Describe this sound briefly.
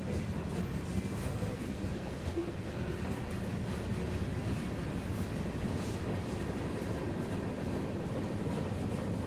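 A freight train's lead locomotive, a GE AC4400CW, sounds its air horn in several blasts.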